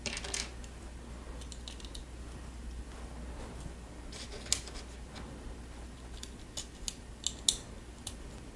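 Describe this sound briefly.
Lego plastic bricks being handled and pressed together, giving irregular sharp little clicks and snaps.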